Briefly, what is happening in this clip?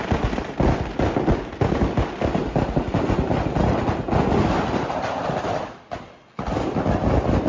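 Firecrackers packed inside a burning Ravan effigy going off in a rapid, dense string of cracks and bangs.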